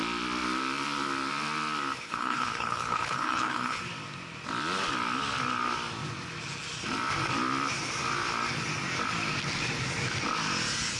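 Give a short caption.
Motocross dirt bike engine heard on board, revving hard up and down as the rider shifts and works the throttle around the track.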